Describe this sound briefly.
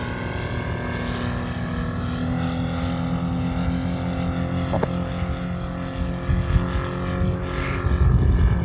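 Saito FG-90R3 three-cylinder radial gas engine of a model F4U Corsair in flight.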